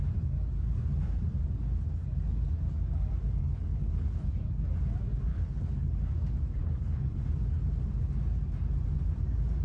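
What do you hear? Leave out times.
Steady low rumble of a Caltrain Gallery bilevel passenger car rolling along the track, heard from inside the car, with no sudden knocks or changes.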